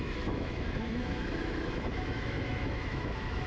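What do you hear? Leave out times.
Honda CRF 250 Rally motorcycle being ridden: a steady, unbroken drone of engine, wind and road noise.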